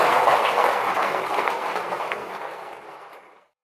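Audience applauding, a dense patter of many hands clapping that fades out over the last couple of seconds and ends in silence a little before the end.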